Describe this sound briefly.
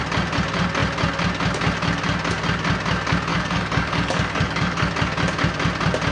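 Diesel truck engine idling steadily, with an even, rapid low pulse.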